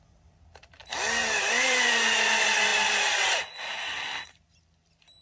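Cordless drill spinning a threaded RC crawler suspension link held in a T-handle rod-end tool. The drill starts with a rising whine almost one and a half seconds in and runs steadily for about two and a half seconds. It then runs more softly for about another second before stopping.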